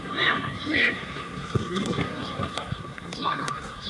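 Footballers calling out to each other on the pitch: three short shouted calls about half a second, one second and three and a half seconds in, with scattered light knocks from play on the grass.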